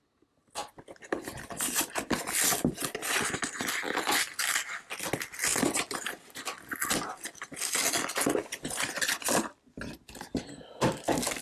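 A cardboard hanger box of trading cards being torn open by hand: a long run of irregular crackling and ripping, starting after about a second of silence, then the card stack in its cellophane wrap being handled, with one more short crackle near the end.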